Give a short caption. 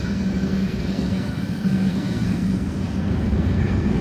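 BNSF double-stack container train's loaded well cars rolling past, a steady rumble of steel wheels on rail.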